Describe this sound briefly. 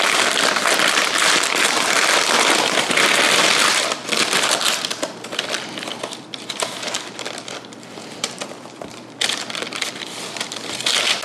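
Parchment paper crinkling as it is handled and rolled around a log of shortbread dough.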